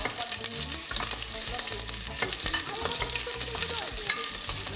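Quartered onions dropped into hot olive oil in a stainless steel pot, sizzling and crackling as they start to fry, with many short clicks of spatter and pieces landing.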